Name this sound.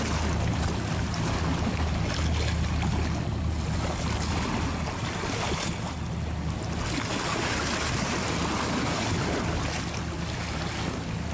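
ferry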